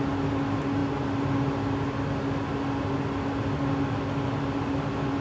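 Steady background machine hum: one held low-mid pitch over a faint even hiss.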